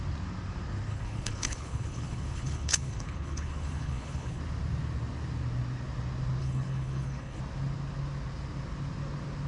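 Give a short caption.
Steady low rumble of road traffic.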